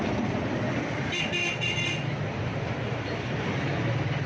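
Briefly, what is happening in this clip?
Road traffic running steadily.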